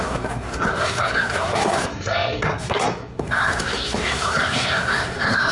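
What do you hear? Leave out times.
A cardboard box and its packaging being opened and handled, with rustling and several sharp knocks.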